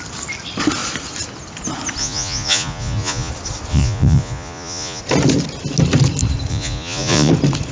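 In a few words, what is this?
sticks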